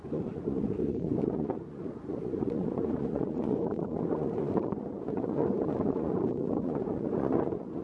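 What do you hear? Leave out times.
Wind buffeting the microphone: a loud, rough noise that swells and dips in gusts.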